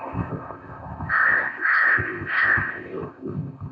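A bird cawing three times in quick succession, harsh calls about 0.6 s apart, over faint low knocking and rumble.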